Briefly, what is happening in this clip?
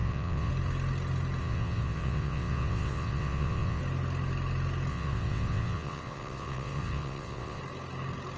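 Engine of a tracked log splitter running steadily.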